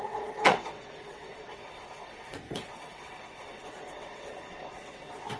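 Stepper motor turning a 3D-printed rotary plate slowly through a printed gear: a steady whine that stops with a sharp click about half a second in. A few soft knocks follow, two close together around two and a half seconds in and a faint one near the end.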